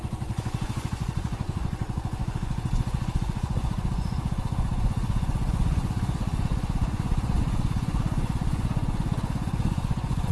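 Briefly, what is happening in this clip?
Motorcycle engine running steadily at low riding speed, a continuous low engine note with small rises and falls, heard from the rider's seat.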